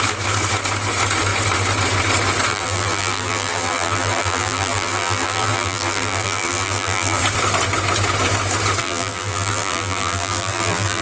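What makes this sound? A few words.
meat grinder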